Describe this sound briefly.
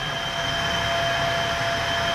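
Taff Vale 0-6-2 tank engine No. 85 venting steam: a steady hiss carrying two thin, unchanging tones.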